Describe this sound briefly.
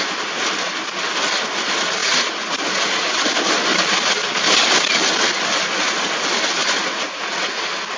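Strong gusty wind over a rough, choppy sea, a dense rushing noise that swells and drops unevenly in gusts.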